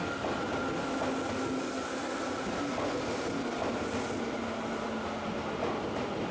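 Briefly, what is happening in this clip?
Tokyu 8500 series field-chopper electric train running past and slowing, its wheels clacking over rail joints.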